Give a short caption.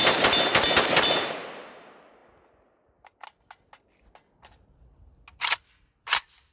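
Romanian PM90 Long AK-pattern rifle fired in a fast string of shots.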